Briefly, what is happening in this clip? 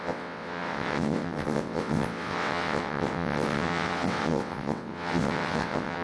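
Aerial fireworks shells bursting one after another in a dense, continuous string of sharp bangs.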